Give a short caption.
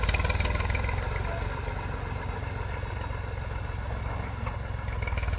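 Massey Ferguson 240 tractor's three-cylinder diesel engine running under load as it pushes soil with a front blade.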